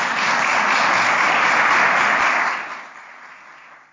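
Audience applauding, loud for nearly three seconds and then dying away.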